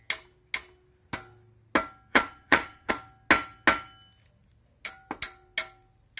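Hammer striking steel, about fifteen sharp blows that each ring metallically, in two runs with a pause of about a second between them. The blows are aimed at a gearbox nut done up so tight that it will not come undone.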